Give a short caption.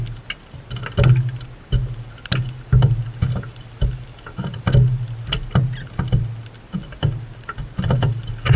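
A flock of galahs feeding at close range: irregular taps, knocks and low thumps, with wing flaps, as the birds jostle around.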